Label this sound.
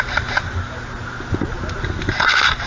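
airsoft rifle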